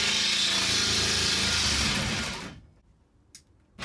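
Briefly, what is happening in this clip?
Jigsaw cutting a steel bar in two runs.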